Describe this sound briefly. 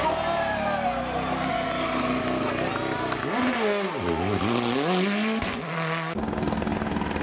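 Rally cars' turbocharged engines revving hard as they pass, the pitch climbing and dropping through gear changes, in several short clips cut one after another.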